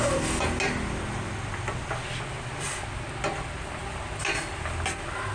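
Metal ladle clinking against a metal cooking pot while stirring a simmering soup: a handful of separate sharp clinks spread out, with softer stirring noise between them.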